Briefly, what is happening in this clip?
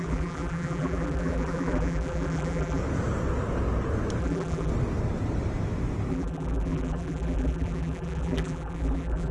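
Steady wind rush on the microphone and road noise while cycling.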